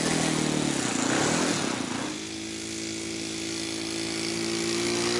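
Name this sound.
model airplane engine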